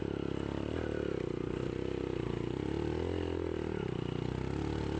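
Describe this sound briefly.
Dirt bike engine running at low, fairly even revs as the bike is ridden along a narrow grassy trail, its pitch rising and falling slightly.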